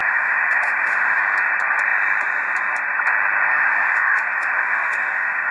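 Ham International Jumbo CB transceiver's receiver hissing with steady static, with no station on the channels as its channel selector is turned. Faint irregular clicks sound over the hiss while the knob is stepped.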